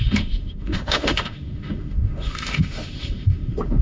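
Choppy lake water sloshing and splashing against a bass boat's hull, over a low rumble, with scattered sharp clicks and knocks, a cluster of them about a second in.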